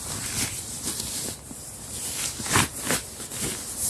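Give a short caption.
Sleeping bag fabric rustling and swishing as a person shifts inside it and pulls it up around the shoulders. It comes as a string of faint, uneven rustles.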